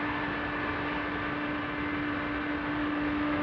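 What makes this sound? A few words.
steam mill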